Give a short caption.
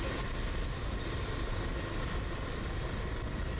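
A vehicle engine running steadily while driving along.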